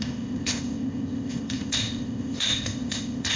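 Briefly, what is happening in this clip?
Sharp clicks from pliers squeezing a hose clamp tight on vinyl aquarium tubing.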